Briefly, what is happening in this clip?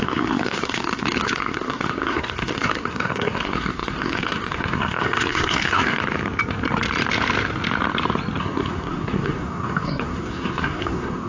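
Ice skate blades scraping over natural ice, with a dense crackle of fine clicks from the ice.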